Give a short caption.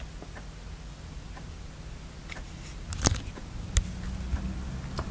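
Kittens' paws and claws on cardboard scratchers, making scattered light taps and clicks.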